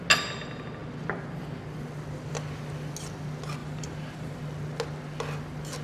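Metal tongs clinking and tapping against a stainless steel sauté pan while stirring vegetables in cream: one sharp ringing clink about a third of a second in, then scattered lighter taps. A steady low hum runs underneath.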